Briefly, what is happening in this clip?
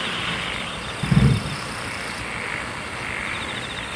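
Insects calling steadily in the background, a fast pulsing trill.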